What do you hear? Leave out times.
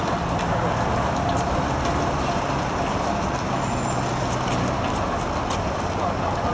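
Steady street traffic noise with a low engine hum, and a few faint clicks.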